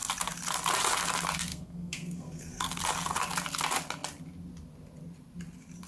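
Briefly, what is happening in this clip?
Dry bar soap being shaved and scraped with a steel utility-knife blade.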